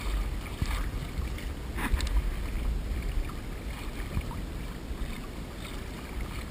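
Steady low rumble and wash of water aboard a small fishing boat under way on open sea, with a few faint knocks.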